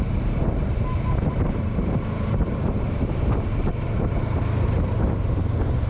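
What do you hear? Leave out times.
Motorcycle engine running while riding, its note shifting up and down with speed, mixed with wind rushing over the microphone.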